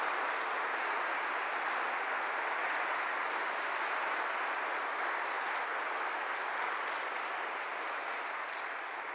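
Audience applauding, a steady even clatter of many hands that eases slightly near the end.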